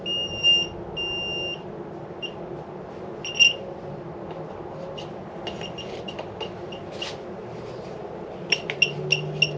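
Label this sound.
metal detector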